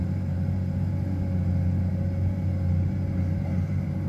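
Komatsu hydraulic excavator's diesel engine running steadily with a low, even hum.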